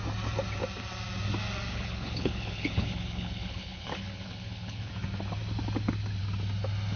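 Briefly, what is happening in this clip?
Lifted Chevrolet Colorado ZR2 pickup's engine running at low revs as the truck crawls slowly over limestone rocks.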